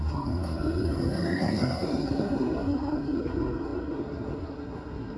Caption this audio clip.
Sound effects > Vehicles
Tram sound in Tampere Hervanta Finland